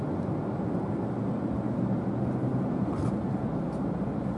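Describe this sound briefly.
Steady low background hum of a large indoor hall.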